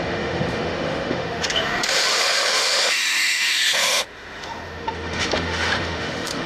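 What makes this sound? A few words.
lathe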